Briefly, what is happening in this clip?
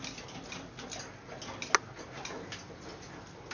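Budgerigar husking seeds from a spray of millet with its beak: irregular sharp clicks and crackles, with a few faint short chirps.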